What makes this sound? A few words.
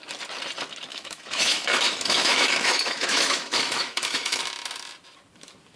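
plastic toy parts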